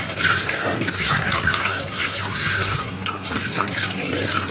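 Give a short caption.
Tap water running from a sink faucet into a plastic bowl of bean sprouts, splashing as hands swish and rinse the sprouts.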